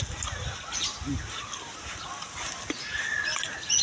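A crisp crunch as a bite is taken out of a hard, unripe young mango, followed by chewing; another sharp click comes about three and a half seconds in.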